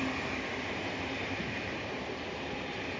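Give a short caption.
Class 411 ICE T high-speed electric multiple unit running through the station: a steady rumble of wheels on rail that swells as it passes.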